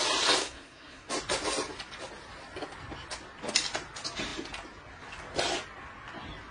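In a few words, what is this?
slurping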